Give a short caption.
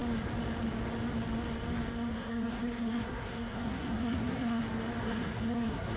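Blade 350 QX quadcopter's electric motors and propellers in flight, heard up close from a camera on the airframe: a loud, steady drone whose hum wavers slightly in pitch.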